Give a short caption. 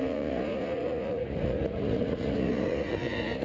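Onboard sound of a motocross bike's engine under hard riding, its pitch rising and falling over and over as the rider revs out of turns and backs off.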